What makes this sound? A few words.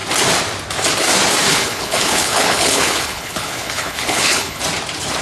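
paper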